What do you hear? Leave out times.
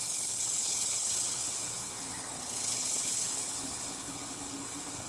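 Aerosol carb cleaner sprayed into the carburetor throat of a Tecumseh mower engine, priming it before cranking.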